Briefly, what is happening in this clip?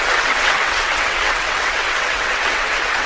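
Crowd cheering and applauding, a steady wash of clapping and voices, celebrating the confirmed stage separation.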